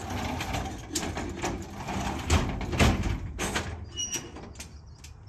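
Stock trailer's metal rear door being swung shut and latched: a run of clanks and rattles, with two heavy thuds a little over two seconds in.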